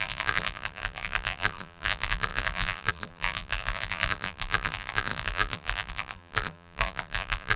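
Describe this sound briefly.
Typing on a stock Keychron V1 mechanical keyboard with Akko CS Ocean Blue switches and CSA-profile PBT keycaps. A few keystrokes come first.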